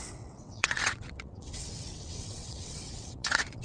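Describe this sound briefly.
Aerosol spray paint can sprayed in many short, irregular bursts of hiss.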